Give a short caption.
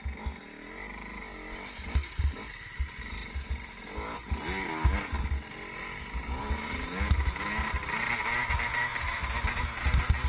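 2011 Yamaha YZ125 two-stroke dirt bike engine revving while riding.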